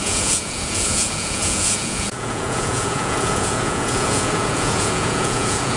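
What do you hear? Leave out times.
Simon 350 corrugated-box casemaker running in production.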